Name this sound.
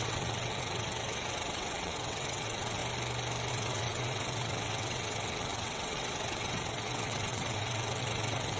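background noise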